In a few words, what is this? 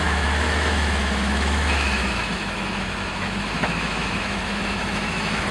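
car engine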